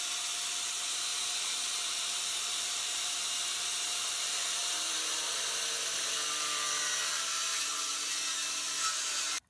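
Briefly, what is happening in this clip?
Power tool cutting the plastic of a scooter headlight housing to make room for a different headlight.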